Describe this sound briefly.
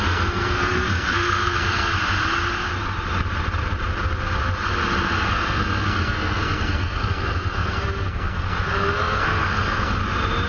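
Wind rushing over a GoPro on a sportbike at track speed, a heavy steady rush with a deep rumble. Underneath.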